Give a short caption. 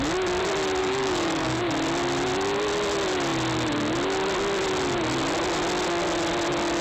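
Small high-revving motor of a radio-controlled car heard from a camera riding on it, its pitch rising and falling continually as the throttle is worked, over a steady rushing noise from the ride across rough grass. Very loud throughout.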